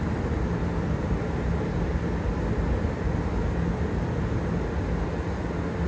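Steady low rumble of heavy machinery, with a faint steady hum running through it and no distinct knocks or changes.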